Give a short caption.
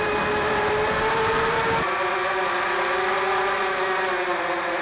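Whine of a camera drone's electric motors and propellers heard from on board, steady but drifting up and down in pitch several times as the motor speed changes.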